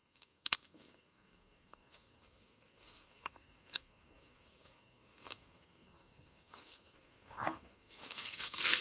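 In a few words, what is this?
insects, chopping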